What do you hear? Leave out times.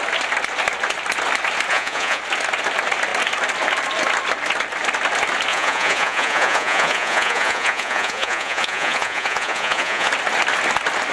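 A large theatre audience applauding steadily at a ballet curtain call: a dense, unbroken patter of many hands clapping.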